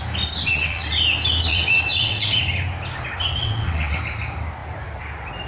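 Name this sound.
songbird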